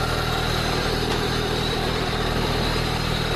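Honda DOHC VTEC four-cylinder engine idling steadily, fully warmed up, heard close up from the open engine bay.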